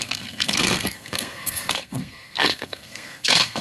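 Handling noise: a run of light clicks and rustles, with sharper clicks about two seconds in and again near three and a half seconds.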